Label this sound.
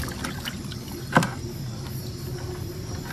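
fish in boat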